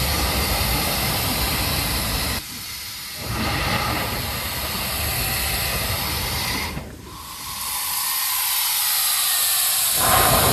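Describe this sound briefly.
Coastal lava rock 'breathing': air and seawater rushing through cracks in the rock with a loud, steady hiss.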